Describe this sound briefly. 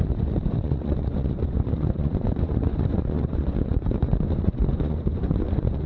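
Wind rushing over the microphone of a camera on a BMW R1200GS riding at cruising speed, a steady low rush mixed with engine and road noise.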